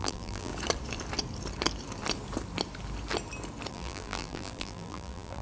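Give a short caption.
Close-miked chewing of a mouthful of sauced sweet-and-sour fried chicken.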